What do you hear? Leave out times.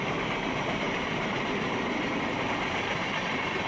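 Freight train cars (boxcars and covered hoppers) rolling past at speed: a steady noise of steel wheels running on the rails.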